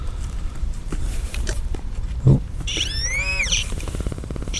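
Nokta Simplex Ultra metal detector sounding on a target as a soil clod is checked over the coil: a pitched signal tone that rises and falls, a longer buzzy one about two and a half seconds in and a short one near the end. Soft crumbling of soil before it.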